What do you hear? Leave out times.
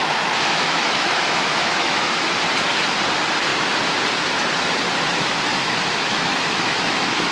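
A small mountain creek cascading over rocks, a steady rush of water.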